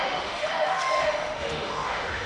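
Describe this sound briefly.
Game sounds of live basketball play in an arena: the ball being dribbled and sneakers squeaking on the hardwood court, over crowd noise and indistinct voices.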